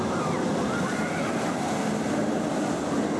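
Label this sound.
roller coaster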